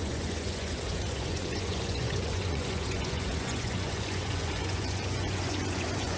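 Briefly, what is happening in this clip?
Water trickling and pouring steadily over the edges of shallow stone steps into a garden pond.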